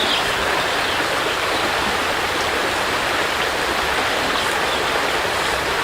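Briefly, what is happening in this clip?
Shallow stream running over rocks, a steady unbroken rush of water.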